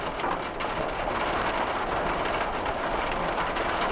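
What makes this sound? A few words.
rain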